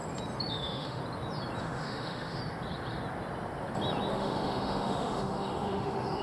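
Small birds chirping and calling over a steady outdoor background hiss. The background steps up a little about three and a half seconds in.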